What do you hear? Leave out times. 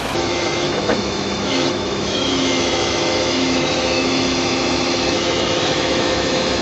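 An excavator's bucket crushing a large metal drum-shaped object, with dense hissing, crunching and scattered knocks over the machine running.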